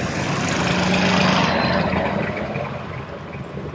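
Street traffic: a motor vehicle passes close, loudest about one and a half seconds in, then fades into the steady noise of engines and tyres.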